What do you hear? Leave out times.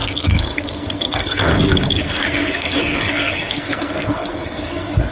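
Soy milk poured in a thin stream from a carton into a glass over grass jelly cubes.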